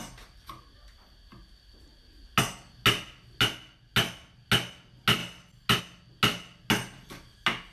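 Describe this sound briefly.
Hammer striking a chisel, chopping a mortise into a clamped piece of timber.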